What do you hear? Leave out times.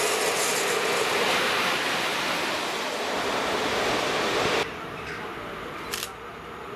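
EP07 electric locomotive running light and approaching, with a steady hum of several tones. A rushing wheel-and-rail noise grows louder as it nears, and the hum rises slightly in pitch.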